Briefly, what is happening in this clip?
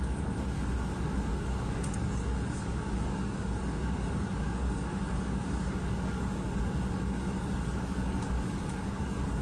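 Cabin noise inside an Embraer E175 regional jet taxiing: a steady low rumble from its twin GE CF34 turbofan engines at taxi power, with a few faint ticks.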